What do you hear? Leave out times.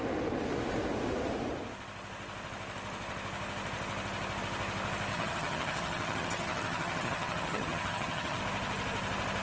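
A small engine runs steadily throughout.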